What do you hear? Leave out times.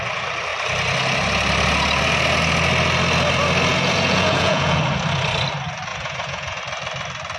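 Sonalika DI 750 RX tractor's diesel engine pulling a trailer loaded with soil.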